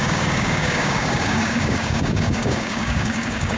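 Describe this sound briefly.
Small outboard motor on an inflatable dinghy running at low speed close by: a steady low hum with a fast even pulse.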